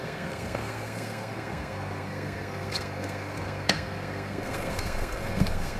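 Steady low hum of a running kitchen appliance, with a single sharp click about three and a half seconds in and a few knocks near the end.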